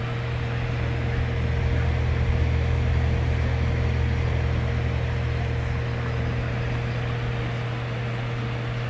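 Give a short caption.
Black+Decker box fan running steadily.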